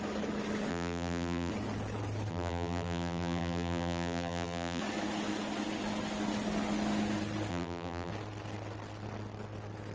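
Cabin noise of a propeller-driven military transport aircraft in flight: a steady low drone with rushing air noise, fading toward the end.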